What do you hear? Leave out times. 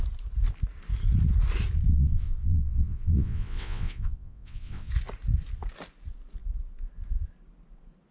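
Footsteps crunching and scuffing on a dry, gravelly dirt trail, uneven and irregular, with low thuds. Later come the rustle and bumps of a backpack being set down on rocks.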